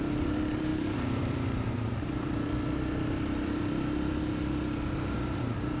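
Dirt bike engine running steadily under way on a dirt trail; its pitch drops for about a second a little after the start, comes back up, and drops again near the end.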